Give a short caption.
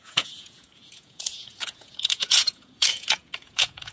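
Sharp metallic clicks and clacks from a Hunt MX4 Tactical semi-automatic shotgun, a Benelli M4 clone, as its action is worked by hand to clear the chamber. About a dozen scattered clicks.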